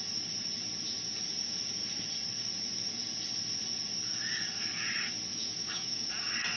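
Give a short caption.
Outdoor ambience: a steady high-pitched insect drone.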